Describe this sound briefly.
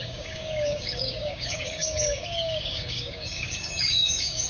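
A morning chorus of many songbirds singing and calling over one another: short chirps, whistles and trills.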